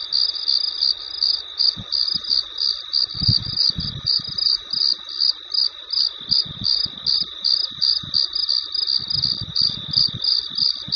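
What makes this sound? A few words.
cricket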